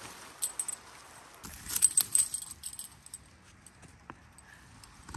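Tent fabric rustling as the centre pole is pushed up underneath it, with light metallic clinks from the pole and its fittings, a cluster of them about one and a half to two seconds in, and a dull thump about five seconds in.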